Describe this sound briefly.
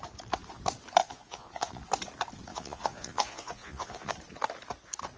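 Several horses' hooves clip-clopping on a tarmac road at a walk, their steps overlapping into a continuous, irregular clatter.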